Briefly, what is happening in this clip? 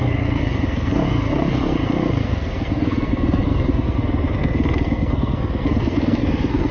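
Dirt bike engine running hard, its pitch rising and falling over and over as the throttle is worked through the gears, with clatter from the bike over rough trail.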